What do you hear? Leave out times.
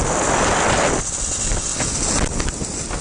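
Wind rushing over the microphone of a riding trials motorcycle, with the bike's engine running underneath, the rush swelling and easing as speed changes.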